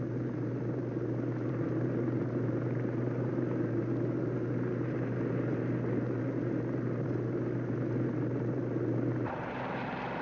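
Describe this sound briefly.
Military helicopter and tracked armoured vehicle noise: a loud, continuous rumble with a steady low hum that changes abruptly several times.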